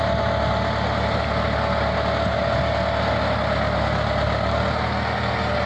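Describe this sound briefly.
Deutz-Fahr 80 hp tractor engine running steadily under load while pulling a Lemken Opal 090 reversible plough through the soil.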